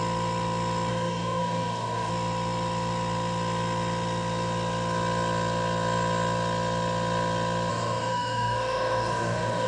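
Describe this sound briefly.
Hermetic refrigerator compressor, rigged as a DIY air compressor, starting up and running with a steady low hum and a faint higher whine. It is quiet, reading only about 60 to 63 dB on a meter held right next to it.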